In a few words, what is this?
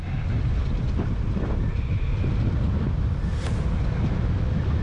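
wind noise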